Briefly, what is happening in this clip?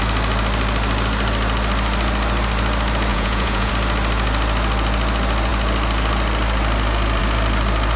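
Engine of a tracked hydraulic drilling rig running steadily while it cores into bedrock.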